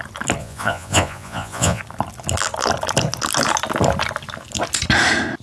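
Close-miked gulps and swallows of a carbonated omija drink: a string of short wet mouth and throat clicks. A short breath out comes near the end.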